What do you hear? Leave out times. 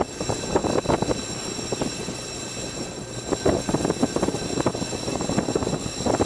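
Steady running noise of a longline fishing vessel's engine and deck machinery, with several high steady whining tones over it, broken by frequent knocks and clatter of gear being worked at the rail.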